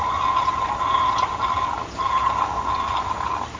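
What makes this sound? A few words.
water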